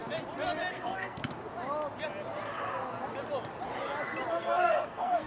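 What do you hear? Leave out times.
Players on a soccer field shouting and calling to one another, their voices distant and overlapping, with a few sharp knocks.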